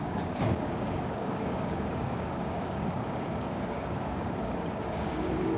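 Mine train roller coaster train rolling along its track, a steady rumble with a click about half a second in. A steady pitched tone comes in near the end.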